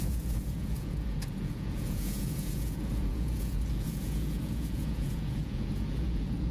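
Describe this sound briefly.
Car driving on a wet road, heard from inside the cabin: a steady low rumble of engine and road noise.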